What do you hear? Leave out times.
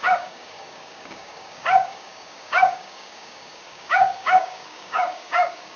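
West Highland white terrier barking: short, sharp barks in quick runs of two to four, repeated again and again.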